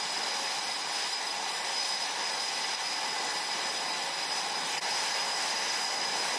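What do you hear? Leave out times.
Blue Angels F/A-18E/F Super Hornet jet engines (F414 turbofans) idling: a steady rushing noise with a high, even whine that holds one pitch throughout.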